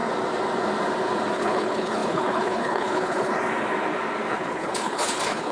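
Steady rushing noise of a pot of soup boiling on a gas stove, with a faint constant hum, and a few short clicks about five seconds in as shrimp are added.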